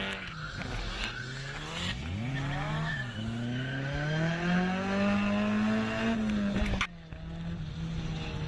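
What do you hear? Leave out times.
Drift car's engine heard from on board, revving up and dropping again and again through a drift run.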